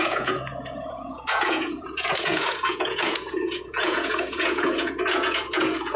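Excavator engine running with a steady hum while the machine works in brush and flooded ground, with irregular rustling, crackling and splashing of vegetation and muddy water coming every half second or so from about a second in.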